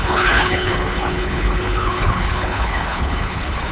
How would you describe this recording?
An der St, Nikolaus Kirche. Die 12 Uhr Stundenglocke und anschließend das lange 12 Uhr Geläut gepaart mit den Glocken der unweiten Thomaskirche. Gegen Ende Anfahrt und Parken eines getunten Pkw's. At the St. Nikolaus Church. The sound of the 12 0 clock hour bell plus the bells of the nearby Thomas church. At the end he sound of a tuned car driving close and parking. Projekt - Stadtklang//: Hörorte - topographic field recordings and social ambiences